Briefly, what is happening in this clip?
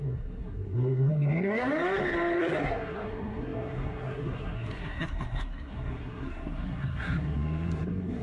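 Drift car's engine revving in sharp blips over a steady engine hum, heard from inside a following car.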